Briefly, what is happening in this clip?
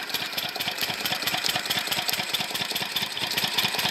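Stationary farm diesel engine with twin flywheels running steadily, chugging at a fast, even beat as it drives a bore pump lifting water from about 40 feet.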